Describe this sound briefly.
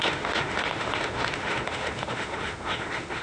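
Crowd applauding.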